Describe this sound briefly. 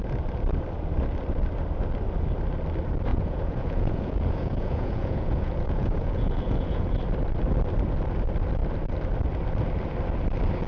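Steady heavy wind rumble on the microphone of a camera mounted on a moving vehicle, mixed with road and traffic noise.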